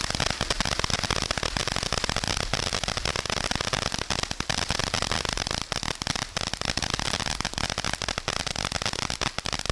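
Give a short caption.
Winda iFTN consumer firework going off.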